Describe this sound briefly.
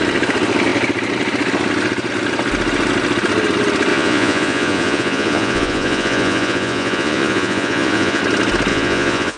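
Several quad bikes' engines idling together, running steadily with no revving.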